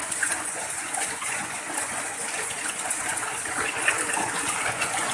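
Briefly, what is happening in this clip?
Rain falling on a tin roof, with runoff pouring off the roof edge in a steady stream, a continuous rushing, splashing hiss.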